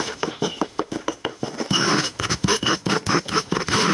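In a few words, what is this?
rooster, mortar and pestle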